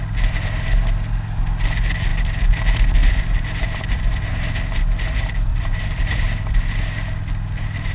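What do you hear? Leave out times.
Motorcycle engine running steadily while riding at town speed, with wind and road noise on the bike-mounted camera.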